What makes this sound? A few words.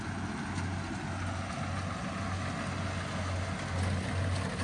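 combine harvester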